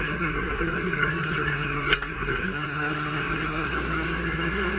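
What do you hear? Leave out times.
A Sportsman stock car's engine, heard from inside its stripped cockpit, running at low speed with the throttle easing up and down in gentle swells.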